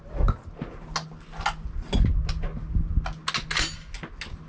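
An irregular run of sharp cracks and clicks from shotguns being fired and handled, the loudest crack a little before the end.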